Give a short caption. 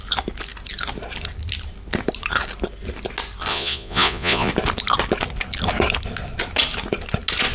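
Close-miked mouth sounds of chewing bits of chocolate cupcake and licking fingers: a dense run of wet smacks and sharp clicks, with no let-up.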